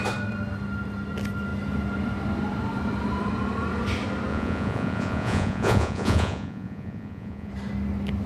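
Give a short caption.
Tram standing at a stop: a steady low electrical hum from its equipment.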